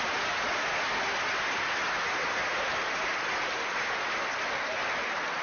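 Audience applauding in a long, steady round of clapping.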